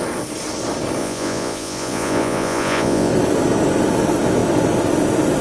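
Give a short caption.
Oxy-fuel torch flame hissing steadily while it heats a steel horn.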